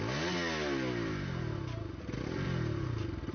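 Bajaj Pulsar RS200 BS7 motorcycle's single-cylinder engine, recorded close up, revved twice: the pitch climbs and falls back each time before it settles to a pulsing idle near the end.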